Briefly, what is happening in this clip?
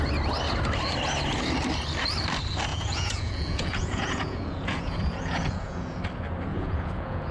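Traxxas Slash 2WD VXL radio-control trucks running on a dirt track: a motor whine that rises and falls in pitch with throttle, mixed with tyre noise.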